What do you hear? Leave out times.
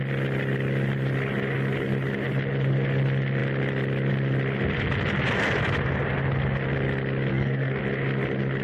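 Ju 87 Stuka dive bomber's piston engine running steadily at one pitch.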